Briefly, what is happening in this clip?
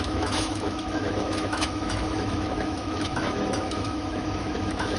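Sheets of paper being handled and rustled, with scattered light clicks, over a steady hum in the workshop.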